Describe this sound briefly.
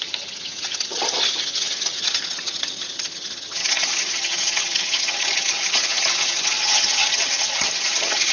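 Mini sausages sizzling in hot oil in a tiny stainless-steel frying pan, with light clicks now and then as chopsticks turn them against the pan.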